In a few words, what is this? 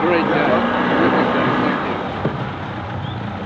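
outboard motor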